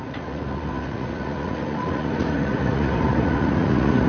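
Cabin noise inside a NOAA WP-3D Orion turboprop hurricane hunter in flight: a steady engine and propeller drone with a couple of thin high tones, growing gradually louder, with a few faint rattles.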